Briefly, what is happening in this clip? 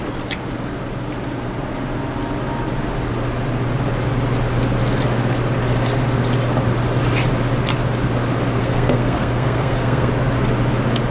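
Water running steadily at a fish-cutting station over a low steady hum, with occasional short knocks as a long knife slices yellowtail fillets on a plastic cutting board.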